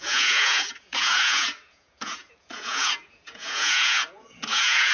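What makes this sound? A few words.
hand tool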